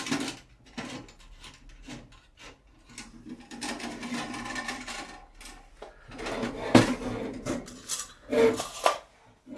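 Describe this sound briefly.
Light titanium stove parts being handled: a door latch and folding legs worked by hand, giving intermittent metallic clicks and clattering in short bouts.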